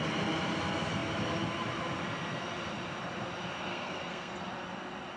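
South Western Railway Class 444 electric multiple unit running away down the line. The wheel and rail noise fades steadily as it recedes.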